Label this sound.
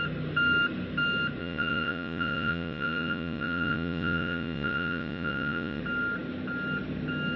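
backup alarm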